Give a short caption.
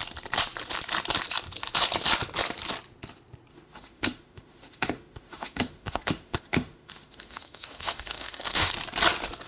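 Trading-card pack wrappers crinkling and tearing as packs are ripped open, in two busy stretches.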